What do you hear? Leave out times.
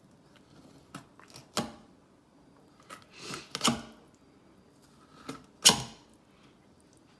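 Fillet knife cutting through a fish on a plastic cutting board: irregular short slicing and scraping sounds as the blade works along the bones.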